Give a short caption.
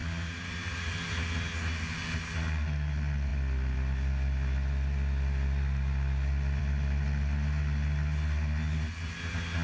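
Snowmobile engine running steadily at cruising speed over a constant hiss.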